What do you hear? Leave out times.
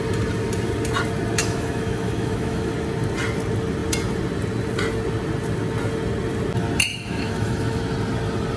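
A metal spoon and chopsticks stirring and tossing dry shredded fish floss in a nonstick frying pan, with scattered light clicks of the utensils against the pan over a steady droning hum.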